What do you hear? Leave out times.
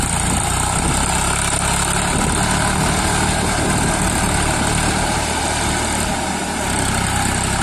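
Small diesel tractor on cage wheels running steadily under load as it churns through a flooded paddy field.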